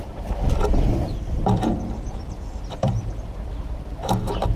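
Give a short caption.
House sparrow pecking at feed in a shallow dish.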